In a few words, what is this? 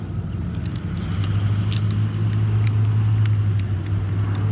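bus engine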